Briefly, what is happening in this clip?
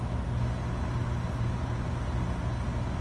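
Steady low hum with an even fan-like hiss from running computer and network equipment, unchanging throughout.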